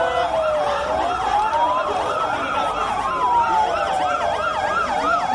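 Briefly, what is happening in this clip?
Two or more vehicle sirens sounding together.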